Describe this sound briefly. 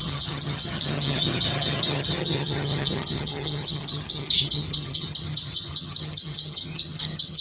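Plain prinia (prenjak sawah) calling in a long, rapid string of sharp, evenly spaced high notes, kept up without a break.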